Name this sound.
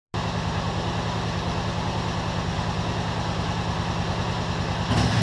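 ATV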